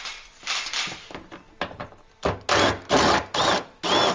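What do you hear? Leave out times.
Cordless drill-driver with a socket running in a string of short trigger bursts, spinning out the 10 mm bolts that hold a plastic fender-liner piece.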